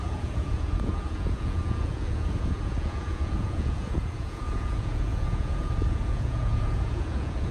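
Wind buffeting the microphone in a low, uneven rumble, with a faint steady high whine that comes and goes.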